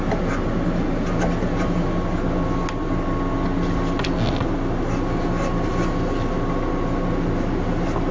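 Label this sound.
steel wool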